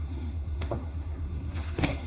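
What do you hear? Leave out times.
Plastic cling wrap being pulled off its roll and stretched over an ice cream mold: a handful of brief, scattered crinkles and rustles over a steady low hum.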